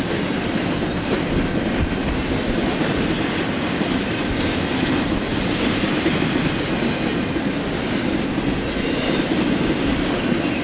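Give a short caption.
Double-stack intermodal freight train's well cars rolling past, a steady rumble of steel wheels on rail with clickety-clack over the joints.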